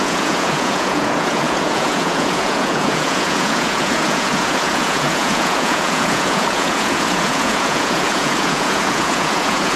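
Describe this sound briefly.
River water rushing steadily over a shallow, rocky riffle of whitewater.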